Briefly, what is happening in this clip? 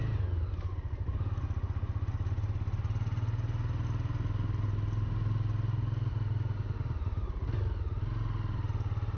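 A vehicle engine running while under way, with a steady low rumble; its pitch rises and falls a few times.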